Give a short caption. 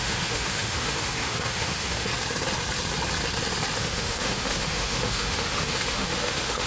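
Small pond fountain running: a dome-shaped jet of water splashing steadily back into the pond, an even continuous splashing.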